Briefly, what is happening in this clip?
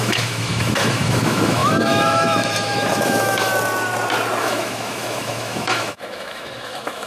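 Skateboard wheels rolling on concrete and asphalt, the rumble swelling and fading, with sharp clacks of the board hitting the ground. The sound comes in several short stretches that break off suddenly.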